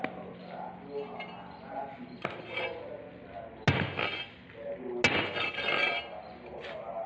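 Metal clanks from a manual paving block mould as the tamping plate is handled and set onto the filled mould: two sharp strikes about three and a half and five seconds in, each ringing briefly, with lighter taps between.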